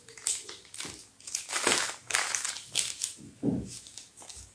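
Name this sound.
plastic bag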